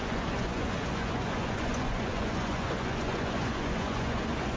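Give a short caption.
Gentle rain falling steadily, an even hiss of drops.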